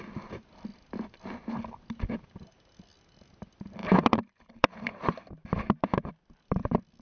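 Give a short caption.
Water slapping and splashing against a small boat's hull in uneven bursts, with a couple of sharp knocks.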